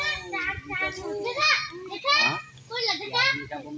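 Several high-pitched voices, children's by their pitch, talking and calling out in quick overlapping bursts.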